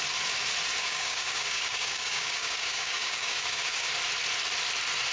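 Pork and sliced onions sizzling steadily in a hot frying pan as kimchi is slid in from a cutting board.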